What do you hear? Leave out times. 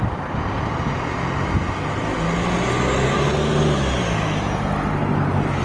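Car engine and road noise as a police Volvo V60 Cross Country pulls away.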